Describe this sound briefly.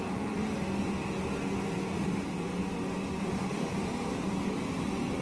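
Gas chainsaws running loud and steady.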